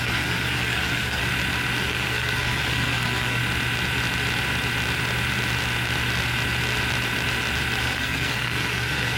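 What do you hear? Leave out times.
Steady hiss with a constant low hum and faint steady whining tones, unchanging throughout: the background noise of the film transfer's soundtrack, with no sound from the scene itself.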